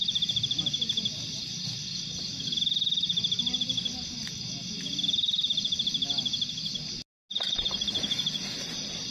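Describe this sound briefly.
Night insects calling: a steady high-pitched chorus.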